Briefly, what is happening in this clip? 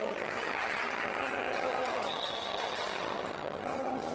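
Basketball game sounds in a gym: sneakers squeaking in short high chirps on the hardwood floor and the ball bouncing, with players calling out over the hall's echo.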